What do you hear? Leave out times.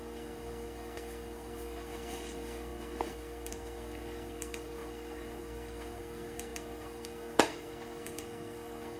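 Steady hum made of several held low tones.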